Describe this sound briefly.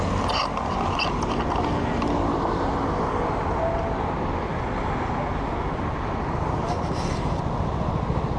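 City road traffic: cars and a bus running in the lanes alongside, over steady noise from riding along the bike lane.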